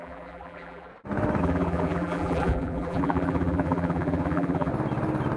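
An Ursus C-330 tractor's two-cylinder diesel running loud and steady at full throttle, heard close from the driving seat, with a rapid, even firing beat. It comes in abruptly about half a second in, after a quieter engine sound.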